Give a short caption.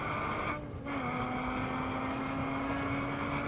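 A 2013 Porsche Boxster S (981) 3.4-litre flat-six heard from inside the cabin at full throttle.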